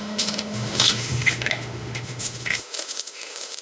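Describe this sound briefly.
Close-up handiwork on small plastic and paper parts: scissors snipping, tape tearing, and plastic clicking and crinkling, in short bursts over a steady low room hum.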